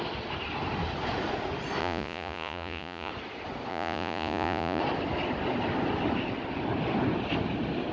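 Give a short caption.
Red Arrows' BAE Hawk T1 jets flying past in formation.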